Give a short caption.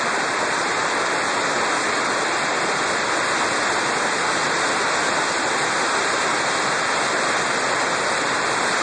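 Yamaha WR250X's single-cylinder engine pulling away and accelerating.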